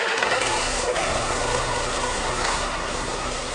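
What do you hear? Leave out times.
MAN TGA truck's diesel engine running at the tailpipe just after starting.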